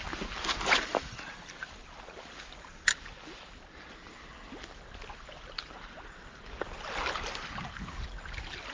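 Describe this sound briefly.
Wind on the microphone over sea water washing at the shore, with a few short sharp sounds.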